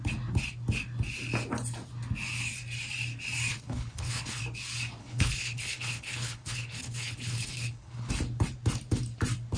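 Foam ink dauber rubbed and dabbed along the edges of laser-cut chipboard on paper, a quiet run of short scuffing strokes, a few a second.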